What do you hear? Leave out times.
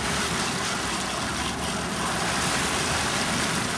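Steady rumble of a sportfishing boat's engine under wind buffeting the microphone, with the wash of water along the hull.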